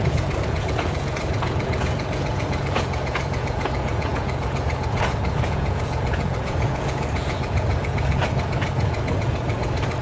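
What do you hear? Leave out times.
Diesel engine of a narrow-gauge train running steadily as it travels along the track.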